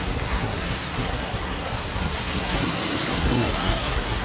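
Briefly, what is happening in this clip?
Steady rush of ocean surf on a beach, with wind buffeting the camera microphone in a continuous low rumble.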